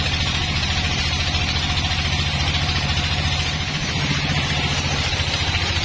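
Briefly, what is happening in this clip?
Band sawmill running steadily, its blade cutting lengthwise through a dry, weathered log.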